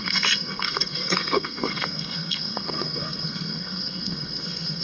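Crickets trilling steadily in a faint evening insect chorus, with scattered close rustles and clicks of handling, the sharpest about a second in.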